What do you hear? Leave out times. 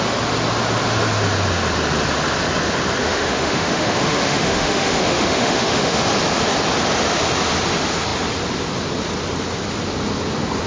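Ocean surf breaking and washing up a sandy beach: a steady, continuous rush of waves.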